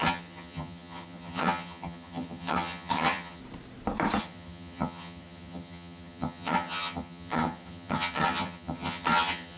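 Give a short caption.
A 7-inch high-carbon stainless steel meat cleaver cutting through chuck steak, its blade knocking on a plastic cutting board in short, irregular runs of strokes with pauses between them.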